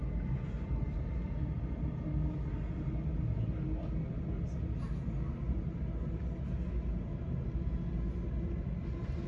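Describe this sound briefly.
Waratah A set electric train running, heard from inside the carriage: a rumble of wheels on track under the steady whine of its IGBT-VVVF traction inverters and motors.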